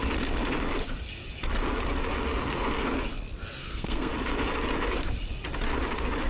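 Mountain bike running fast down a dirt jump trail: tyre roar on hardpack, the bike's chain and frame rattling, and wind on the camera. The rolling noise thins out briefly three times, about two seconds apart, as the wheels leave the ground over the jumps.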